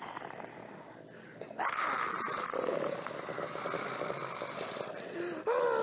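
Dog growling and snarling in rough, drawn-out rumbles, with a short pitched cry near the end.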